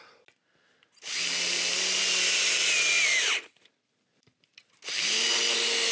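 Cordless drill-driver driving two screws into a Telecaster's steel bridge plate, one after the other: two runs of the motor about two seconds each, with its whine dropping in pitch near the end of each run as the screw draws tight.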